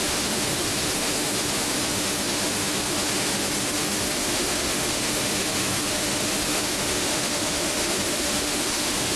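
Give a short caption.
CNC stone router cutting a sink opening in a marble slab, its spindle-driven cutter grinding through the stone under a water coolant spray: a loud, steady hiss.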